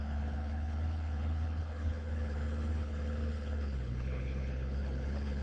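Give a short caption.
The M1163 Growler's engine pulling hard under throttle up a steep hill of loose dirt, getting louder as it climbs closer. Its note shifts up and down.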